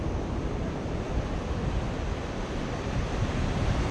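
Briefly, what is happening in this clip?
Small surf waves washing around the ankles in shallow water, with wind buffeting the microphone.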